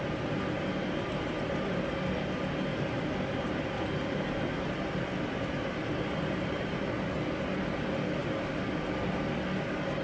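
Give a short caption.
Steady mechanical hum of a machine running in the grooming room, with faint rapid snips of grooming shears cutting a dog's fur.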